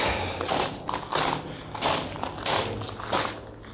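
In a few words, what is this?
footsteps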